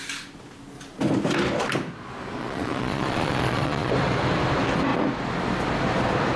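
A curtain swished aside, then a balcony door opened with a clatter of handle and frame about a second in. The steady noise of heavy road traffic below swells in through the open door and holds, with one more knock near the middle.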